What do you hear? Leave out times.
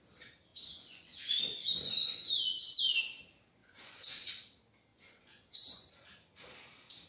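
A young tico-tico (rufous-collared sparrow) calling.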